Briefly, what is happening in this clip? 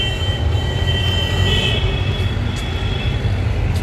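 Distant city traffic: a steady low rumble.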